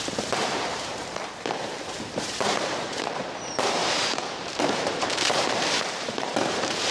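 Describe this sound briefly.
Fireworks and firecrackers going off continuously: a dense, irregular run of bangs and crackles, with a few brief whistles.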